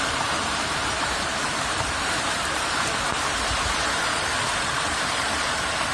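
Steady rain falling, an even hiss, with a single sharp tick about three seconds in.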